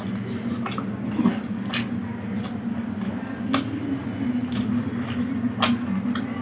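Eating by hand: fingers picking and pulling apart fried chicken 65 on a steel plate, with scattered quiet clicks and wet squishing, over a low steady hum.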